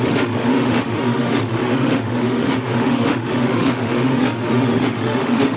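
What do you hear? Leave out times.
A large ensemble of urumi drums (urumulu) playing together: a loud, dense, continuous din over a steady quick beat.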